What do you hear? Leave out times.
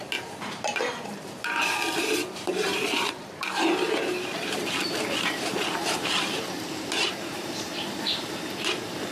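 Metal ladle stirring and scraping around a metal wok, with repeated sharp clinks of metal on metal over the steady sizzle of a bubbling brown sauce.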